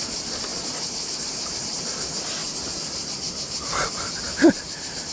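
Steady high-pitched chirring of cicadas with a fast pulsing texture. Near the end there is one brief pitched vocal sound that rises and falls.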